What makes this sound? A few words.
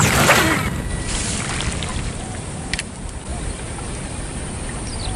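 fishing cast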